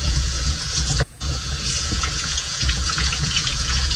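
Tap water running into a foam-filled sink while a soapy sponge is squeezed by hand, with faint crackling of lather. A steady low hum lies under it, and the sound cuts out briefly about a second in.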